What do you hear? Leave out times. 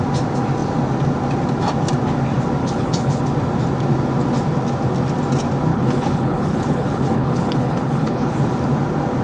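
Steady cabin noise of an Airbus A380 in cruise, heard from inside the cabin: an even, low roar of airflow and engines with a few faint steady hums above it.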